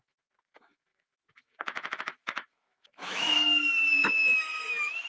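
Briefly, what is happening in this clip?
A few light knocks.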